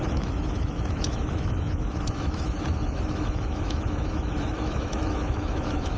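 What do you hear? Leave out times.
Steady wind rush buffeting the bike-mounted action camera's microphone as a gravel bike coasts downhill, with a deep, even rumble.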